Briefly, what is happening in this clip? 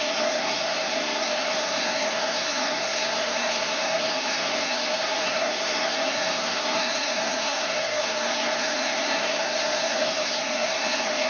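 Embraer E170's General Electric CF34-8E turbofan engines running at idle: a steady jet whine, one held tone over a loud hiss.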